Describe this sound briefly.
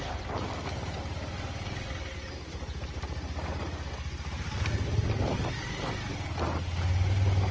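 Motorbike engine running steadily while riding over a rough dirt road, with road and wind noise.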